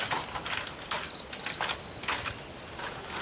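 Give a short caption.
Steady chirring of night insects such as crickets, with scattered light knocks and clatters of woven bamboo panels being lifted and set in place to close up a bamboo hut.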